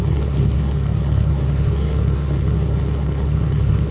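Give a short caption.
A HAIHONG CTX8010 mini excavator's engine idling steadily.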